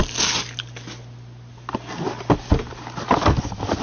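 Cardboard trading-card box handled by gloved hands: a brief rustle, a short pause, then a string of light knocks and taps as the box is worked open. A faint steady hum sits underneath.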